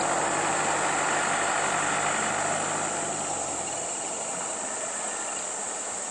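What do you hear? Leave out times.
Insects shrilling steadily in roadside forest.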